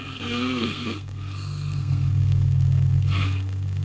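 A man snoring in several rasping breaths over a steady low hum that grows louder.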